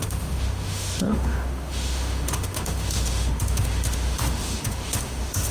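Lenovo laptop keyboard being typed on: a run of quick, irregular key clicks as a search phrase is entered.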